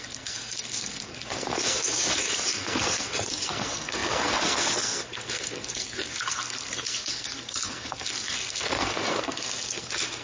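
Shell of a large tiger prawn cracking and being pulled off by gloved hands: a run of crackles, snaps and crunches, busiest in the first half and again near the end.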